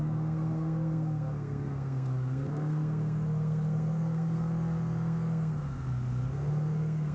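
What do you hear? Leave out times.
Mercury F150 four-stroke outboard driving a water-jet unit, heard from the boat's cockpit at speed.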